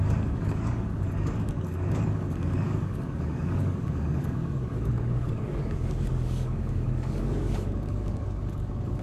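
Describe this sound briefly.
A vehicle driving slowly through snow, heard from on board.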